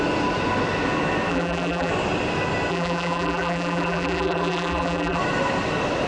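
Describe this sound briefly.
Steady, fairly loud mechanical running noise with a few thin, high whining tones that come and go.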